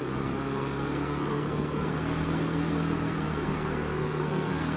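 Honda Dio scooter's engine running at a steady, unchanging pitch while riding slowly in traffic.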